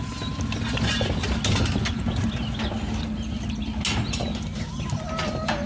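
Metal clicks and clanks of a pipe-frame kennel gate and its latch being handled, with scattered knocks, two of them sharper about 1.5 and 3.9 seconds in, over a steady low hum. Dogs are eating from stainless steel bowls.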